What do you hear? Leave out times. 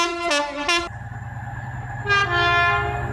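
A string of different train horns, one clip after another: short two-note toots.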